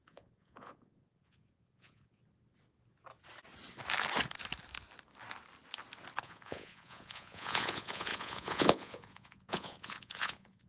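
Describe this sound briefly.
Gloved hands handling braided AN hose lines and anodized metal fittings: rustling with scattered light metallic clicks and clinks.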